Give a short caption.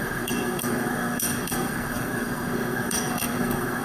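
A pointed metal pick ticking and scraping against a stainless steel TIG weld bead, about ten light, irregular clicks, as it chips a small black speck off the weld's tie-in.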